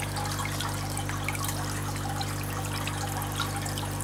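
Water trickling and splashing steadily in an aquarium's filtration or sump circulation, over a steady low hum.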